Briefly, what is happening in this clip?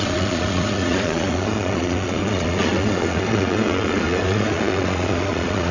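XWOW R2 robot vacuum and mop running on a rug: a steady mechanical whir, with a low hum that cuts in and out and a few faint clicks.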